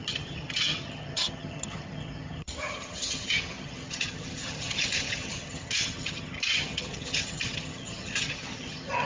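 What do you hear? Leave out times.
Small plastic Mastermind code pegs giving a scattering of light clicks and taps as they are picked from the tray and pushed into the holes of the plastic board.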